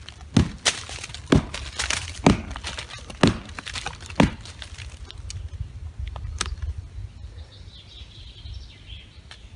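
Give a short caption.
A large homemade knife chopping into a fallen log: a few light taps.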